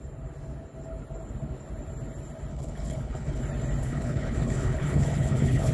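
Class 66 diesel-electric locomotive's EMD two-stroke V12 working at full power (notch 8) with a heavy freight train, approaching and growing steadily louder. A deep engine rumble carries a steady higher tone.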